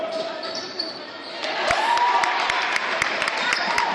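Basketball game in a gym: crowd noise swells about one and a half seconds in, then a quick run of thuds from the ball and players' feet on the hardwood court, with sneaker squeaks, as the players run down the court.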